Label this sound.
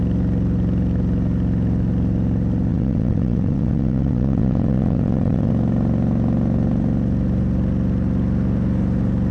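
motorcycle engine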